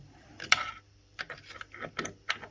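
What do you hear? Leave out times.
Irregular small metallic clicks and taps of pliers working at a gear and its circlip on a motorcycle gearbox layshaft, a part that will not come off. A faint steady low hum runs underneath.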